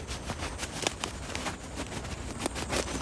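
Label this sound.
rustling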